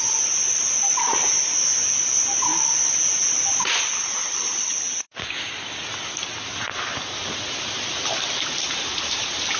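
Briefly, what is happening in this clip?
Steady high-pitched drone of insects with occasional short bird chirps and a few sharp splashes as a man wades through a shallow stream.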